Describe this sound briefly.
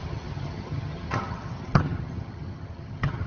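Basketball bouncing on a hard outdoor court: about a dozen sharp, irregularly spaced thuds over a steady low background rumble.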